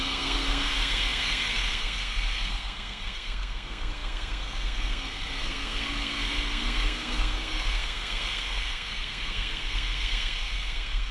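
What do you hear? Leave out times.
Bajaj Pulsar RS200 single-cylinder motorcycle engine under way.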